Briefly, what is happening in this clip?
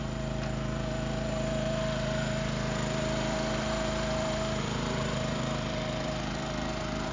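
Small engine on a portable SPT drilling rig running steadily as it powers the rig's hydraulics.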